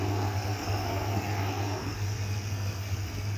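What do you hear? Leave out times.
Karcher HDS 9/18 hot-water pressure washer running with a steady low hum, its jet hissing against the metal of a diesel locomotive engine block.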